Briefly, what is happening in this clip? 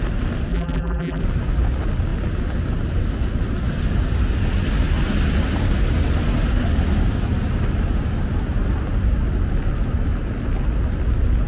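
Wet city street traffic: a steady low rumble of vehicles.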